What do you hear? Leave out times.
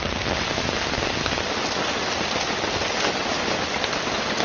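Heavy rain falling steadily, with water streaming off a shelter roof's edge.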